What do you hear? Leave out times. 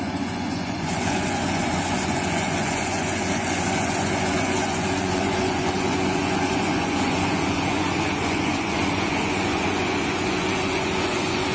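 Fieldking rice combine harvester's engine and cutting header running steadily as it works through standing paddy, getting louder as it comes nearer.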